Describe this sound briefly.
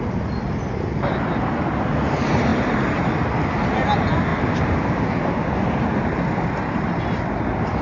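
Steady rumble of road traffic, with indistinct voices mixed in.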